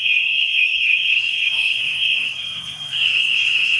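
Firefighter's PASS alarm sounding: a loud, high warbling tone, about five wobbles a second, over a second steady high tone. The warble breaks off briefly about three-quarters of the way through, then starts again. This is the alarm that signals a downed, motionless firefighter.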